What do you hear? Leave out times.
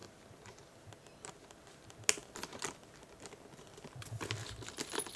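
Light clicks and taps of a handbag's metal padlock and strap hardware being handled as the padlock is hung on the shoulder strap.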